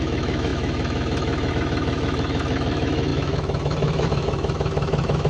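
John Deere 5050D three-cylinder diesel engine, fitted with a modified fuel-injection pump and turbo, running steadily while the tractor pulls a 20-disc hydraulic harrow.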